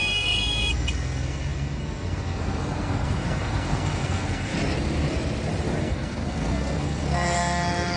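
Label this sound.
tractor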